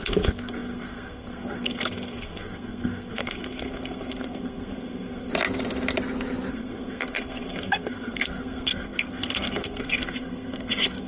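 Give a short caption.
Sporadic small clicks, taps and scrapes of a screwdriver and plastic and metal parts being handled while screws and components go back into an open laptop's underside.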